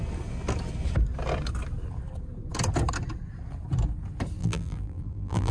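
A 2001 Ford Explorer Sport's V6 engine idling, a steady low rumble heard from inside the cabin. Several clicks and knocks from inside the car sound over it, and the sharpest knock comes near the end.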